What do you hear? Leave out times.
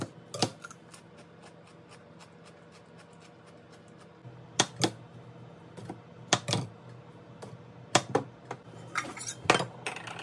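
Kitchen prep handling sounds: scattered sharp clicks and knocks of eggs, utensils and a stainless steel bowl on the counter, with a stretch of plastic wrap crinkling.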